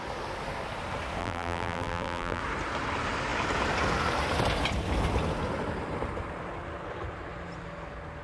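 A van driving past on the road, its engine and tyre noise swelling to loudest about three and a half to four and a half seconds in and then fading as it moves away.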